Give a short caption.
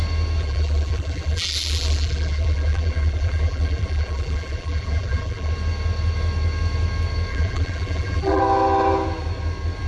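CSX diesel freight locomotive's air horn sounding the grade-crossing signal.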